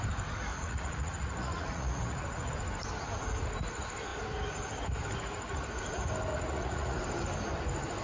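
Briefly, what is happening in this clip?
JR 211-series electric commuter train running in along the platform track, its low rumble of wheels and motors growing steadily louder as it draws near.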